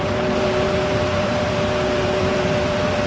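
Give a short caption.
EF81 electric locomotive standing still with its cooling blowers running: a steady hiss with a faint, steady two-note hum.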